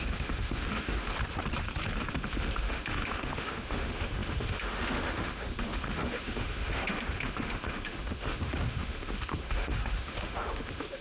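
Mountain bike riding down a rough, rocky and rooty trail: a fast, irregular run of knocks and rattles from the bike over the rough ground, with low wind rumble on the camera's microphone.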